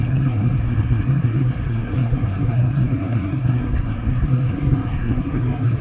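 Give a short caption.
Steady low drone of a car driving at motorway speed through a road tunnel, heard from inside the cabin.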